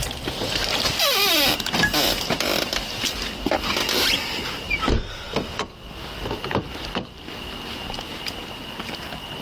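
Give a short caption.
Police car parking.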